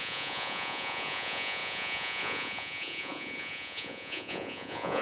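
Water poured into a hot kadai of oily, spice-fried potatoes hits the hot oil with a loud, steady sizzle that dies down after about four seconds. Near the end, a metal spatula scrapes and stirs against the pan a few times.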